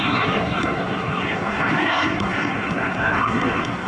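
Several voices of football players and onlookers calling and shouting, overlapping one another, with one louder shout about two seconds in.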